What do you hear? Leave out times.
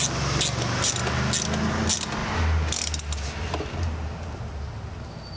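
Craftsman ratchet clicking as it is swung in short strokes to tighten the clamp bolt of a quick-release battery terminal.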